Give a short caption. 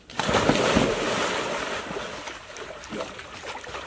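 Water splashing in a small in-ground pool.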